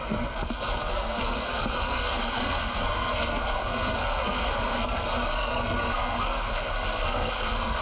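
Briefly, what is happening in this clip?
Steady rushing of a moving dog sled, its runners scraping and hissing over packed snow, with wind rumbling on the microphone.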